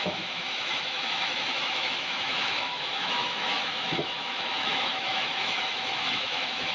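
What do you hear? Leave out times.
Sawmill band saw running as its blade cuts lengthwise through a mahogany log: a steady rushing saw noise with a faint steady whine.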